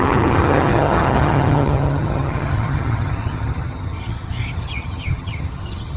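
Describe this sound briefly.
Birds chirping in short repeated calls.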